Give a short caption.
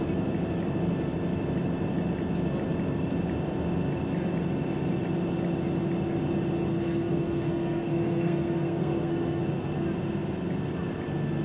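Isuzu Citibus city bus running at speed, heard from inside the passenger cabin: a steady engine drone with road and rattle noise.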